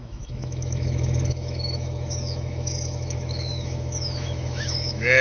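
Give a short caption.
A calf bawling in distress as a spotted hyena seizes it.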